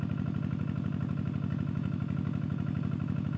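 Small engine driving an irrigation water pump that draws from the river, running steadily with an even, rapid pulsing beat.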